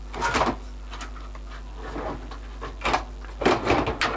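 Handling noises on a workbench: scrapes and knocks as a metal radio chassis and a small work lamp are shifted about, in three short bursts, about half a second in, around three seconds, and a longer cluster near the end.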